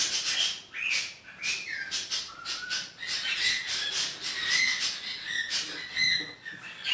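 A pet bird chattering without pause: a stream of short chirps, whistled notes and squawks.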